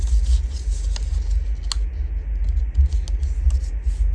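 A square of patterned cardstock being folded and creased by hand on a tabletop: paper scraping and rustling with a few sharp clicks, over dull low bumps of hands pressing on the table.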